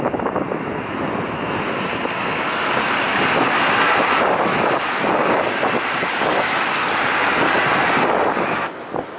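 Frecciarossa 1000 (ETR 400) high-speed electric train passing: a dense rushing of wheels on rail and air around the train that swells to its loudest midway, then cuts off suddenly near the end.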